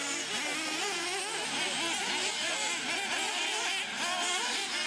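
Several nitro RC buggies' small two-stroke glow engines revving and easing off as they race, many overlapping pitches rising and falling constantly.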